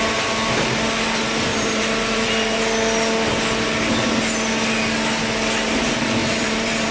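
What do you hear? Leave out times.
Horizontal hydraulic carton baler running: a steady machine hum with a few held tones over an even mechanical noise.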